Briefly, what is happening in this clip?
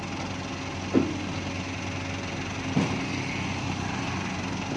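Komatsu PC200 long-reach excavator's diesel engine running steadily.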